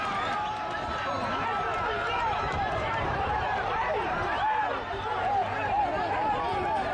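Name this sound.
crowd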